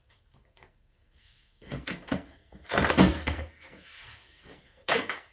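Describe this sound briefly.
Clicks and knocks of a metal-trimmed DJ flight case being unlatched and its lid opened.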